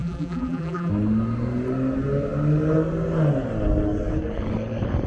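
Orion VII diesel city bus engine accelerating: its pitch climbs steadily, drops sharply about three and a half seconds in as the transmission shifts up a gear, then starts to climb again.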